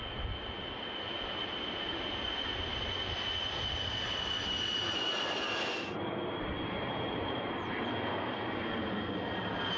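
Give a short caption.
Jet aircraft engines running: a rushing noise with a steady high whine that sinks slightly in pitch.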